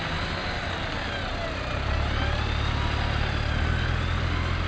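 Off-road vehicle engine running, a steady low drone that grows stronger about two seconds in, with a higher whine rising and falling above it.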